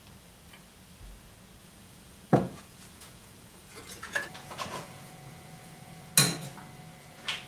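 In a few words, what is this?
kitchenware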